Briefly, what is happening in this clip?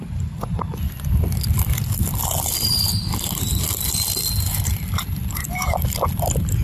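A macaque biting into and chewing a ripe mango close to the microphone: a run of short, sharp bites and mouth sounds over a steady low rumble.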